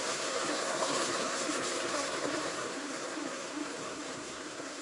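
Sautéed chicken pieces in a hot pan sizzling as water is added, the hiss swelling about a second in and then slowly dying down as the pan cools.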